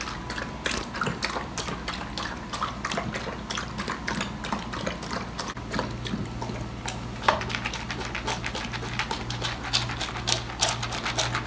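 Doberman puppy eating dry kibble from a bowl: many quick, irregular crunches and clicks, over a steady low hum.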